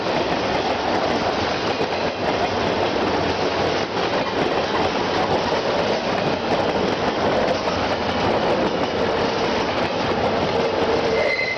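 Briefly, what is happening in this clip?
Double-stack well cars of a long freight container train rolling past, a loud steady rumble and rattle of steel wheels on rail.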